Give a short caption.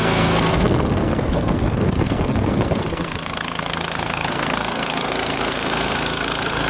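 Small Predator gasoline engine running steadily as it belt-drives a huge centrifugal blower fan, with the rush of the air it moves; the engine is too small for the fan.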